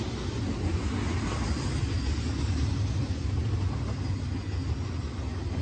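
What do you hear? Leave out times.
Double-stack intermodal freight train rolling past: a steady low rumble of steel wheels on the rails, with scattered sharper clicks and rattles from the container well cars.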